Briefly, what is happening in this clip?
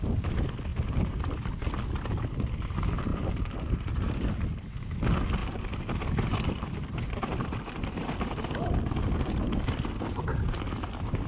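Mountain bike riding fast down a dirt trail: wind rushing over the bike-mounted camera's microphone, with tyre rumble and the frame and parts rattling and knocking over rough ground.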